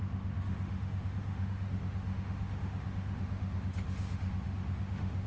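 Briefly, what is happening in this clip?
A vehicle's engine and road noise heard from inside the cabin while driving: a steady low drone, with a few soft swells as other traffic passes.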